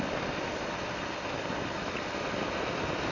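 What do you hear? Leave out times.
Motorcycle cruising steadily at road speed: an even rush of wind over the microphone mixed with engine and road noise.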